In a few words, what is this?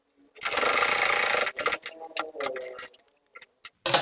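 sewing machine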